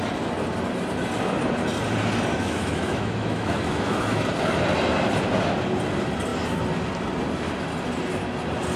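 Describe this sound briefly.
Empty Norfolk Southern coal hopper cars rolling steadily past, their wheels rumbling and clacking over the rail joints.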